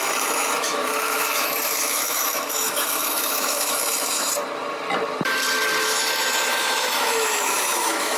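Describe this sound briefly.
Band saw cutting a curve through an edge-glued wooden panel: a continuous rasping of the blade in the wood.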